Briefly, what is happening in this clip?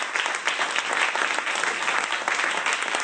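Theatre audience applauding steadily: dense, even clapping from many hands.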